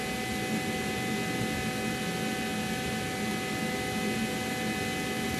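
Steady machine hum and hiss with several constant whining tones, unchanging throughout.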